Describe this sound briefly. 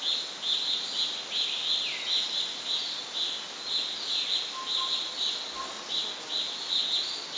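Forest ambience: a dense, fast-pulsing high-pitched chorus, with a few short falling bird whistles and faint short paired notes now and then.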